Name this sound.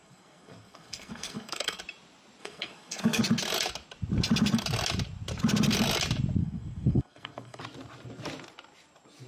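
brush cutter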